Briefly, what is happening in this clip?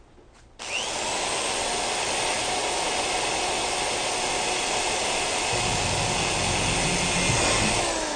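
Power drill boring holes through a plastic kayak hull, with a small bit for screw pilot holes: four bursts of drilling. The first two wind down in pitch as the trigger is let off.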